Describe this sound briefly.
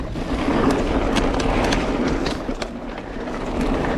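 Electric mountain bike ridden down a dirt jump trail: a continuous rush of tyre and wind noise with scattered knocks and rattles, over a steady hum.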